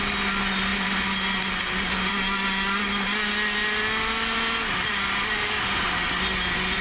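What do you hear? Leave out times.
Tony Kart KZ125 shifter kart's single-cylinder 125cc two-stroke engine running at racing revs, heard from the driver's seat. The pitch mostly holds high, falling sharply and climbing back a few times as the kart slows for corners and accelerates out.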